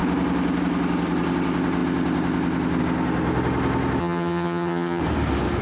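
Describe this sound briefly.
The restored M3 Grant tank's engine, freshly started, idling steadily with an even, loud running note.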